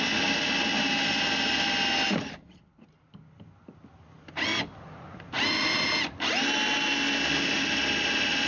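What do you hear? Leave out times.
Cordless power drill fastening a mirror bracket to a golf cart's roof frame. It gives a few short trigger blips.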